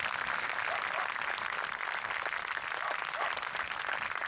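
Outdoor crowd applauding: a dense, steady patter of many hands clapping.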